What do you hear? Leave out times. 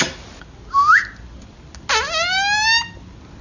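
Male Indian ringneck parakeet whistling: a short rising whistle.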